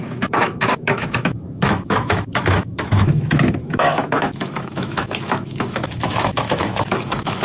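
Aluminium soda cans and clear plastic organizer bins being handled and set down: a quick, irregular run of clicks and clacks, several a second.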